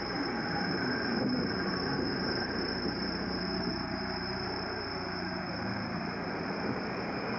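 Steady riding noise from a bicycle-mounted action camera: wind and road rumble from the moving bike, with a constant high-pitched whine throughout.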